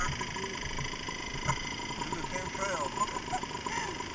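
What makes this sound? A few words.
voices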